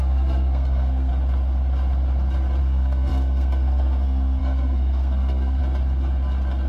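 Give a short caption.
A large truck's engine running steadily and loudly close by, with a deep low hum.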